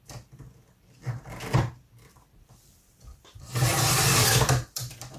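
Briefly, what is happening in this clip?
Paper being handled and cut into a strip: a few soft taps.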